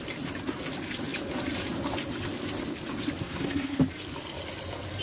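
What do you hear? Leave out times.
Tap water running steadily into a plastic colander of chopped bottle gourd leaves in a stainless steel sink, as hands squeeze and rinse the wet leaves.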